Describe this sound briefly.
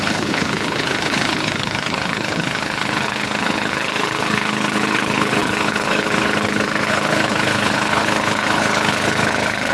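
Partner P145107H lawn tractor with bagger running steadily while mowing, with a strong low engine note and mechanical clatter.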